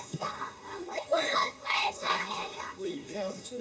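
Several children talking and calling out over one another, their high voices overlapping throughout.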